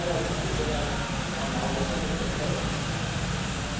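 Small boat's motor running steadily, with voices talking over it.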